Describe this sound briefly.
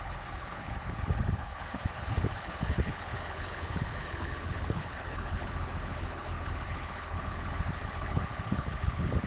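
Tractor engine running steadily at idle, driving the hydraulics of a homemade HIAB crane, with scattered low clunks and knocks as the boom is worked.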